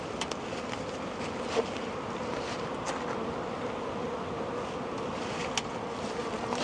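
Swarm of honey bees buzzing steadily around an open hive box, a wavering hum that holds through, with a few faint clicks of handling.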